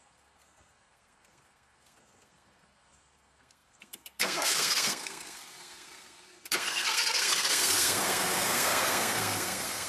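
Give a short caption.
1969 AMC Ambassador SST's 343 cubic-inch four-barrel V8 being started.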